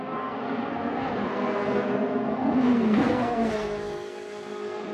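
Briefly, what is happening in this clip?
Historic race cars passing one after another, accelerating hard. Each engine note climbs with the revs and drops at gear changes and as the car goes by.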